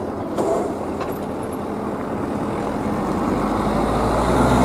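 A road vehicle approaching, its engine and tyre noise growing steadily louder over the last couple of seconds. A single knock about half a second in.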